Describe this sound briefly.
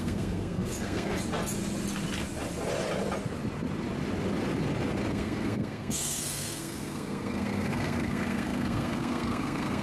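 Scania OmniCity double-decker bus.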